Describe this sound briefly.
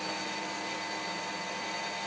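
Small electric blower running steadily with a whine over a rushing noise, as it feeds air to a burning tire-syngas flame.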